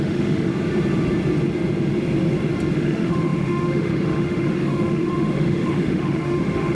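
Steady low rumble of a Boeing 737-800's cabin, its CFM56 jet engines idling while the aircraft taxis to the gate. From about three and a half seconds in, a faint repeated high beep sounds over the rumble.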